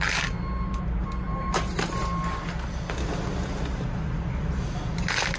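A truck's engine runs steadily in the background, its reversing alarm beeping in an even pattern that stops about a third of the way through. Twice, granular bonsai substrate is poured from a scoop into the pot, each a short hiss.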